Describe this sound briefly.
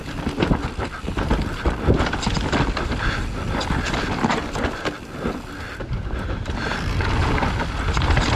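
Trek Rail electric mountain bike riding fast down a dirt forest trail: tyres rolling and scrubbing over loam and roots, with frequent rattles and knocks from the bike as it bounces over rough ground.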